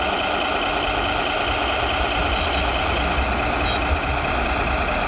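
Radio-controlled model trucks' sound modules playing a steady diesel engine idle, with a few short high beeps about two and a half and four seconds in.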